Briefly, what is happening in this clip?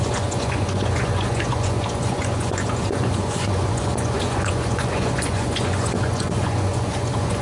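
A Cairn terrier mother licking and chewing at a newborn puppy's amniotic sac to free it after birth: faint wet licking and scattered sharp little clicks of tongue and teeth, over a steady low hum.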